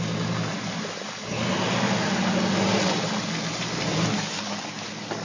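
A lifted 4x4 truck's engine running under load as it crawls through deep mud, a steady low engine note that dips briefly and then grows louder about one and a half seconds in.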